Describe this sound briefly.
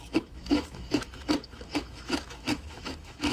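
Hard clear ice cubes being crunched between the teeth.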